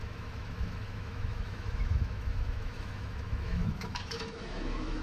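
Automatic drilling and chamfering machine running its cycle with a steady low hum. About three and a half seconds in, a short burst of sharp clicks and hiss comes as a spindle feeds down to the part.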